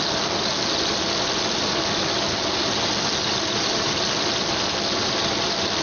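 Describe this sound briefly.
Beef burger patties sizzling steadily in hot fat in a frying pan, a loud, even, high hiss.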